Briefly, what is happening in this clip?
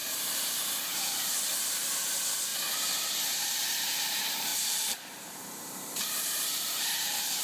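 CNC plasma cutter's arc hissing as it burns holes through a metal tube.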